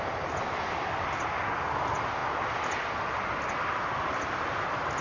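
Airbus A350-941's Rolls-Royce Trent XWB jet engines at low power on landing, a steady rush heard from far off. A bird's short high chirp repeats about every three-quarters of a second.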